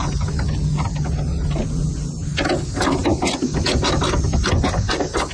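Hand ratchet clicking as it drives the bolt of a new rubber tailgate upper bumper, the clicks coming quicker and louder from about two seconds in, over a low steady rumble.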